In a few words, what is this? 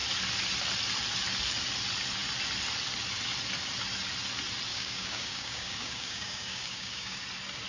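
water tap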